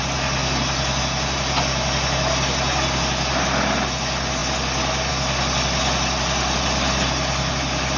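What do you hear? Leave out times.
Engine of a tracked rice combine harvester running steadily as the machine crawls along.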